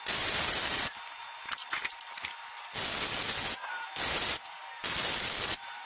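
Chicago Electric 125-amp flux-core wire welder laying short tack welds on steel bed-frame angle: four bursts of crackling arc, each under a second long, with a quick run of sharp pops about one and a half seconds in.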